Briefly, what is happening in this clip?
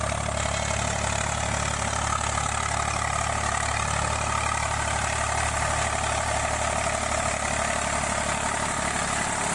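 Eicher 485 tractor's three-cylinder diesel engine running steadily as it drives a rotavator through a wet paddy field.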